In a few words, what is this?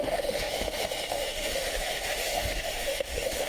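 river water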